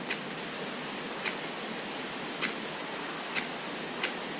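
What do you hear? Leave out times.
Scissors snipping through a strip of paper packaging.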